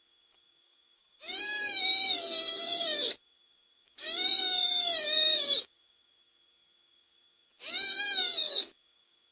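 Young kitten meowing three times, long drawn-out meows that each rise and then fall in pitch, the last one shorter.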